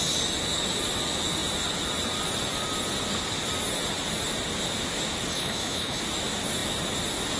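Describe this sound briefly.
Rainforest insect chorus.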